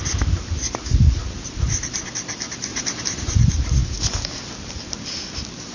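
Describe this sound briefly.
Pencil scratching on sketchbook paper in short, quick strokes, with a few soft low thumps.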